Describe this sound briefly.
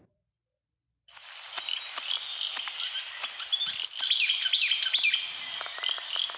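A 1992 field recording of a natural soundscape.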